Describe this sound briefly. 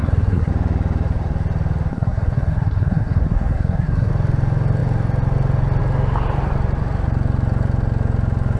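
Royal Enfield Classic 350's single-cylinder engine and exhaust running steadily while the bike is ridden, picked up on a lavalier mic, with its low note shifting slightly with the throttle.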